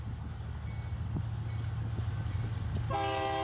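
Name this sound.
train horn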